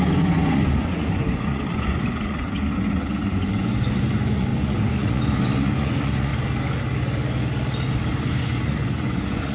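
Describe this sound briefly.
M5 Stuart light tank's twin Cadillac V8 engines running as it drives.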